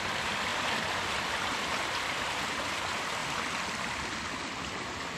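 Small fast-flowing stream (a burn) rushing over stones as it runs into a loch: a steady rush of water.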